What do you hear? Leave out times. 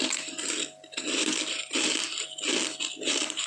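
Close-up eating sounds of a person biting and chewing a crisp green leaf.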